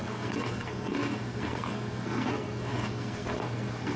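Person chewing an animal cracker coated in funfetti cake dip with the mouth closed: soft, irregular crunches about once or twice a second.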